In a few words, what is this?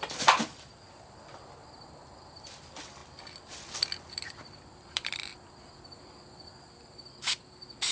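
spray paint can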